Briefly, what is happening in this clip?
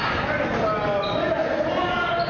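Sounds of a basketball game in a gymnasium: a basketball bouncing on the court amid raised, wavering voices from players and spectators, all echoing in the large hall.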